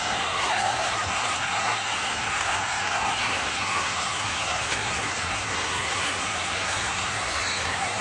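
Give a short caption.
Steady low background noise, an even hiss-like hubbub with faint indistinct voices wavering behind it.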